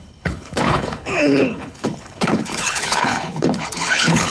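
Slow heavy footsteps, then a wooden screen door creaking and rattling open with several thuds and knocks.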